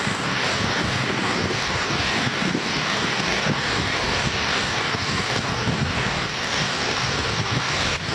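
Surf breaking and washing up a sandy shore, with heavy wind buffeting the microphone in irregular low gusts.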